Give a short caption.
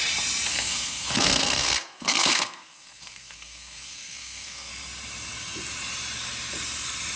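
Pneumatic air ratchet running oil pan bolts out: a steady hiss of exhaust air, broken by a few sharp metal knocks.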